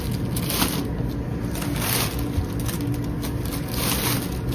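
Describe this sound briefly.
Thin clear plastic wrapper crinkling and rustling as it is handled and pulled back over cardboard packaging.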